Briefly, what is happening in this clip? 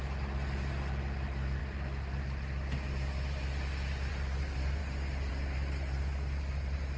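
Heavy diesel engine running steadily at a constant speed.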